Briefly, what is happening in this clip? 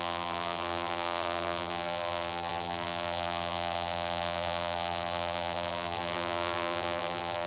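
Three-axis Okuma CNC mill cutting a metal billet into a Honda CBR600RR oil pan under flood coolant.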